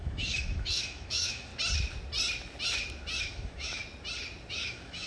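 A bird calling over and over in short harsh squawks, about two a second, starting about half a second in, over a low rumble of wind on the microphone.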